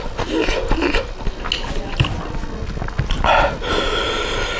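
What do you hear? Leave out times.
Close-up mouth sounds of a person eating rice and pork curry by hand: wet chewing, lip smacks and short clicks, steadily repeated.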